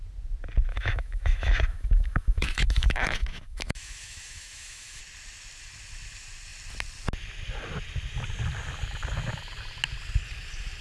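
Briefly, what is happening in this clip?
Wind buffeting a small camera microphone in uneven gusts of low rumble, with scattered clicks and rubbing from the camera being handled.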